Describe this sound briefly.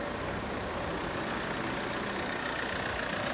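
Steady engine and road noise of a moving car.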